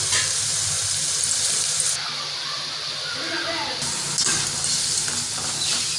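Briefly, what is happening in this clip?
Strands of karasev dough deep-frying in hot oil in a kadai: a steady sizzle of oil bubbling hard around the dough, the sign the strands are still giving up moisture and not yet crisp.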